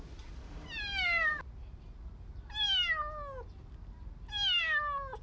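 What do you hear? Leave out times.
Kitten meowing over and over.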